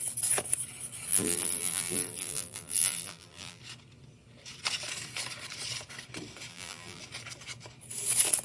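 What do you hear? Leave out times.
Pre-creased origami paper rustling and crinkling as it is pinched and collapsed along its folds by hand, with soft scrapes and clicks coming and going.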